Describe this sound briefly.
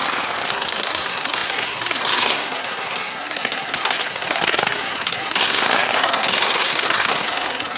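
Engines of a Jeep and small riding garden tractors running as they approach along the road, heard as a rough, rattling mechanical noise.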